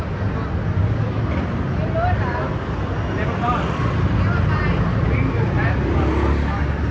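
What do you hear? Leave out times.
Street ambience of motor scooters and cars riding past with a steady low engine rumble, and passers-by talking in the background.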